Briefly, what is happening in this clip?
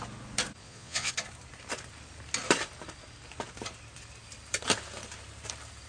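Metal tongs clicking and clattering against a grill grate and a stainless steel tray as grilled fish are lifted and set down.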